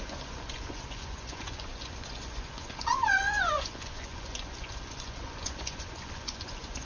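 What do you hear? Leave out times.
Kittens eating wet cat food from small dishes, with faint clicks of chewing and licking throughout.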